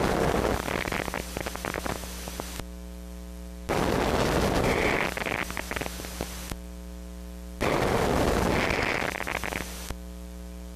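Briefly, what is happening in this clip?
A person's breathing close to the microphone.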